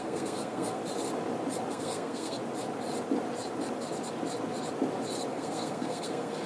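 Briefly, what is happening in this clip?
Writing sounds: a writing tool scratching on a surface in many quick, uneven strokes.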